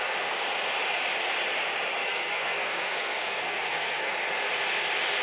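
Airbus A320-family airliner's jet engines at taxi idle as it rolls past: a steady, even hiss that holds at one level throughout.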